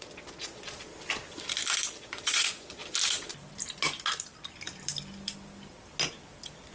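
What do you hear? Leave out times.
Tableware being handled on a table.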